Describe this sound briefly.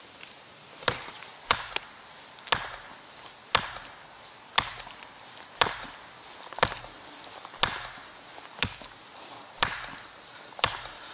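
Hatchet chopping birch wood.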